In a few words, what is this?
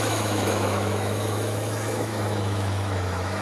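jeep engine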